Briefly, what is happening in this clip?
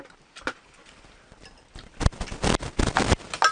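Metal spoon clinking and scraping against a steel plate of rice while eating. The clinks come one after another.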